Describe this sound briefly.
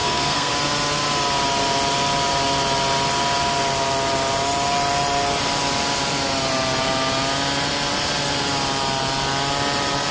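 Two-stroke chainsaw running under load while ripping lengthwise through a log in a freehand milling cut.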